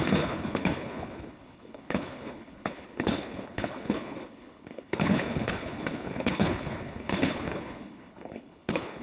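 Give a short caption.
Aerial firework shells bursting in a rapid barrage, bang after bang overlapping.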